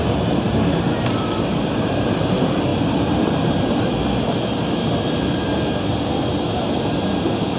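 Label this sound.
ambient noise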